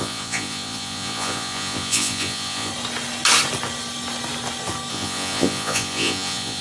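Clothes hangers clicking and clacking on a closet rod while a jacket is hung up, with one sharp clack about three and a half seconds in and a few lighter knocks later. A faint steady hum runs underneath.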